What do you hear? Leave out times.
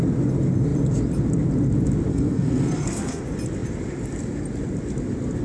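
Road and engine noise inside a moving car's cabin, picked up by a smartphone.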